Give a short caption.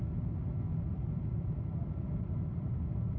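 Boeing 777-200 cabin noise during descent for landing: the engines and rushing air make a steady low roar, heard from inside the cabin, with a faint steady whine above it.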